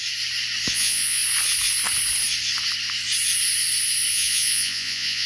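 Outdoor night ambience: a steady high hiss, with a still higher-pitched band that switches on and off about every two and a half seconds, and a couple of faint ticks.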